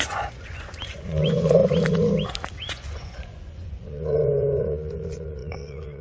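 A dog growling low and drawn out, twice: a short, loud growl about a second in, then a longer one starting about three and a half seconds in.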